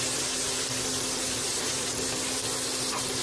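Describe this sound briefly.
Sliced sausage frying in olive oil in a nonstick wok: a steady sizzle, with a faint steady low hum beneath it.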